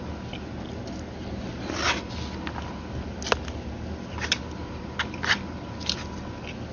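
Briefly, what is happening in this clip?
Scattered clicks and short crackles of a plastic fork working through rice in a foam takeout container.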